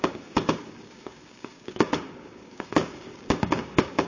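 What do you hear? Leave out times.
Rapid barrage of aerial fireworks.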